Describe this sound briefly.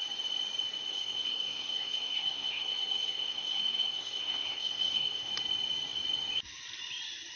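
Forest ambience dominated by a steady, high-pitched insect drone.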